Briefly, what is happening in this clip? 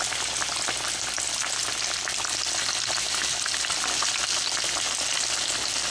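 Floured chicken pieces frying in hot grapeseed oil in a cast-iron skillet: a steady sizzle full of small crackling pops.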